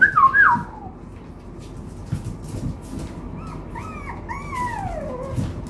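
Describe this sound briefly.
Yorkshire terrier puppies yelping and whining.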